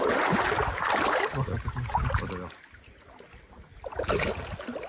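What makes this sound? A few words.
water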